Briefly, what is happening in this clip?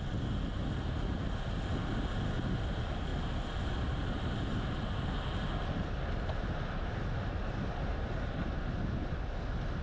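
Steady wind rush buffeting the microphone of a moving bike.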